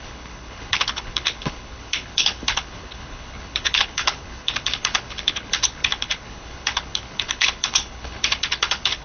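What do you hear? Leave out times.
Computer keyboard typing: short clusters of keystrokes with pauses between them, as two-digit numbers are keyed in one after another.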